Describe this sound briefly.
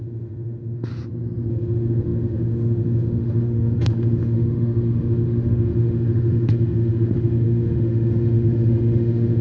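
Don-680M forage harvester running.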